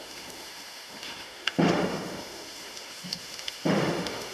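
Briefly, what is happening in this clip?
Stuffed mushrooms sizzling in masala in a hot kadhai.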